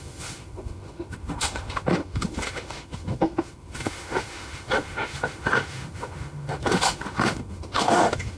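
Counter being cleaned by hand: a cloth rubbing and rustling over the surface, with bottles and makeup holders picked up and set down in irregular clicks and taps. The sharpest knocks come about one and a half, five and a half and seven seconds in, and a longer rustle about seven and a half seconds in.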